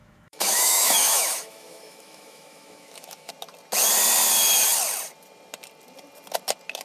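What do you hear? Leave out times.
A 700-watt food processor grating vegetables.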